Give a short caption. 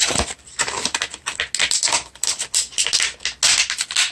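Plastic blister packaging of a pack of metallic markers crinkling and crackling as it is handled, in quick irregular crackles.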